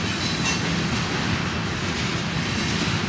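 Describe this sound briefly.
Freight train tank cars and flatcars rolling past.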